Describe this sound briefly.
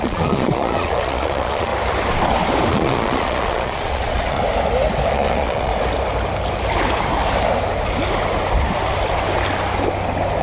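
Small waves lapping at the water's edge, a continuous splashing and gurgling wash of water.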